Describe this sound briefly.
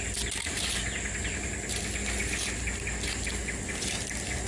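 Wood campfire crackling faintly, with scattered sharp pops.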